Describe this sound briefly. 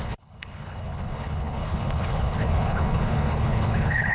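Wild turkeys calling.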